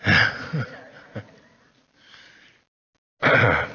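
A man sighing twice into a microphone: a breathy, partly voiced sigh just after the start and another breathy exhale near the end.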